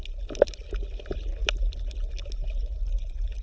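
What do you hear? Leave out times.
Water gurgling and trickling, with many small irregular clicks and pops over a steady low rumble.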